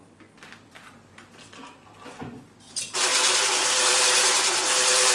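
Handheld electric whisk with a balloon-whisk attachment switches on about three seconds in and runs at a steady whir, beating egg whites in a plastic bowl toward stiff peaks. Before that, only a few faint light clicks.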